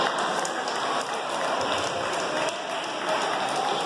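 Spectators applauding, with voices mixed in.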